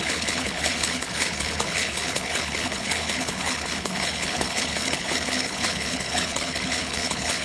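Old Singer treadle sewing machine, converted for Al Aire free-motion embroidery, stitching steadily with a rapid, even needle chatter as the hooped fabric is moved under the needle.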